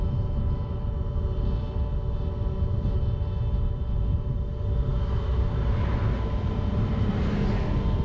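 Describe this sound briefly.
An 11,000 W electric motorcycle's motor whines steadily under load while climbing a hill at speed, with heavy wind rumble on the microphone.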